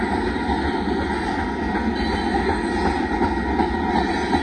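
Loaded aggregate cars of a Union Pacific rock train rolling steadily past: a continuous rumble of steel wheels on rail.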